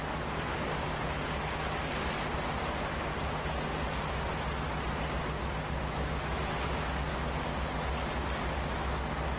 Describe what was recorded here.
Sound of the waves, At the beach, Zoom H2n MS+XY